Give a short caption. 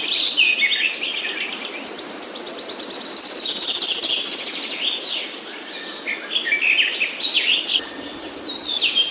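Songbirds singing.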